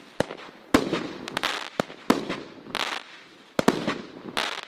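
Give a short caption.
Elite Fireworks' Poison Pogo 200-gram consumer fireworks cake firing its 1-inch tubes.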